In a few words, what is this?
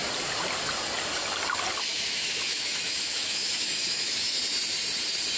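hand saw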